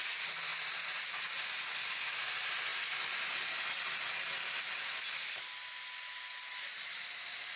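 CNC plasma cutter torch cutting steel sheet: a loud, steady hiss of the arc and the air. About five and a half seconds in, the arc cuts off and the hiss drops a little quieter.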